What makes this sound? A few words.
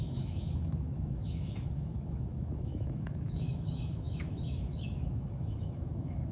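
bird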